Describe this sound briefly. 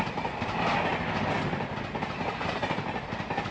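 An electric locomotive's horn sounds as the express approaches, and its pitch drops as it passes.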